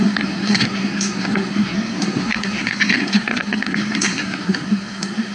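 Irregular clicking and tapping of a computer keyboard and mouse, busiest in the middle, over a steady low hum.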